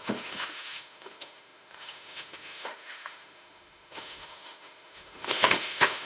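Paper leaflets and printed manuals rustling as they are handled and shuffled, in irregular short rustles that grow louder and denser near the end.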